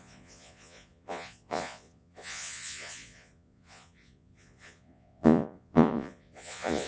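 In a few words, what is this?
air gun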